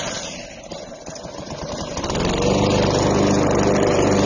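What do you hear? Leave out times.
Walk-behind lawn mower running steadily as it is pushed across grass.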